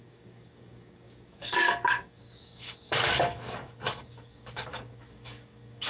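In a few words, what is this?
liquid pouring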